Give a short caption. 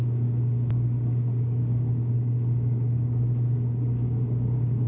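ATR 72-600's Pratt & Whitney PW127 turboprop engines and propellers at takeoff power, heard inside the cabin right beside the engine: a loud, steady low propeller drone through the takeoff roll and climb-out.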